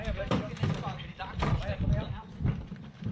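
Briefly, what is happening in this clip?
Canoes on wheeled portage carts pushed over bare rock and tree roots: wheels rumbling with many knocks and rattles from the carts and hulls.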